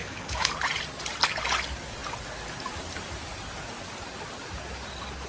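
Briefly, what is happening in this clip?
Shallow stream trickling over stones.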